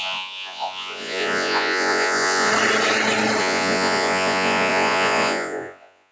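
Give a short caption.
Countertop blender running at speed, puréeing soaked mung dal into a thick batter.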